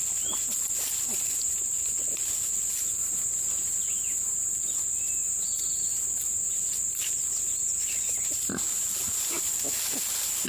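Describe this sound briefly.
A sow and her nursing piglets grunting softly in short, scattered grunts.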